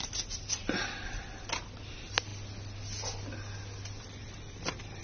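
Scattered light clicks and scrapes of hands and utensils at food preparation, over a low steady hum.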